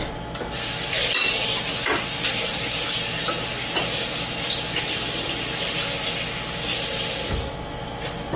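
Kitchen tap running in a steady hiss, turned on about half a second in and off abruptly near the end, with two sharp clinks of dishes early on.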